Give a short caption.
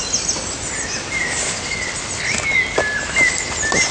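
Campfire crackling, with about five sharp pops.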